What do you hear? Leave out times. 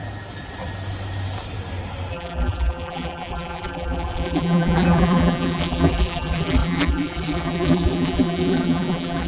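Southeastern Class 395 high-speed electric train running alongside the platform with a steady rumble.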